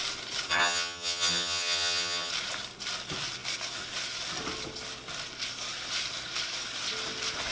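Dried chiles de árbol sizzling steadily as they toast in a little hot oil in a small saucepan, stirred with a spatula. Two sharp knocks in the first second.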